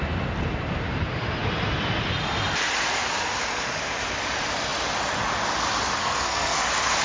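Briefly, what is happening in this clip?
Boeing 777 airliners landing, one after another: first a deep jet-engine rumble.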